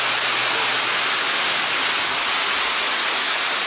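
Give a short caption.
Loud, steady rushing of a waterfall, an even hiss with no let-up.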